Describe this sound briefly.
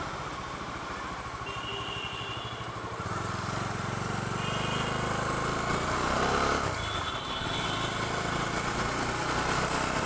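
Motorcycle engine running while riding through traffic.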